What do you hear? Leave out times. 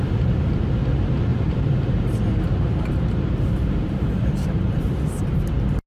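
Steady road and wind noise inside the cabin of a BMW M140i cruising at over 200 km/h and slowing, with no engine revving heard.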